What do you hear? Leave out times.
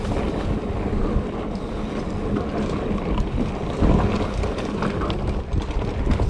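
Wind rushing over the microphone on a riding mountain bike, with the noise of its tyres rolling on a dirt and gravel trail and occasional knocks and rattles from the bike over bumps.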